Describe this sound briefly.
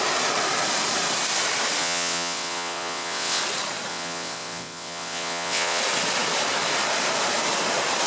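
Ocean surf breaking and washing up the sand in a continuous rush that swells and ebbs with each wave.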